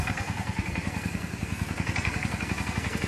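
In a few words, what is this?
engine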